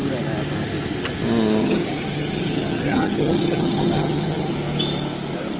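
Several people talking in the background, with the steady low running of a motorbike engine.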